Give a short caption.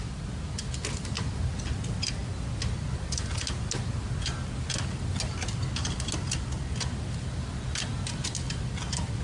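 Red-legged partridges.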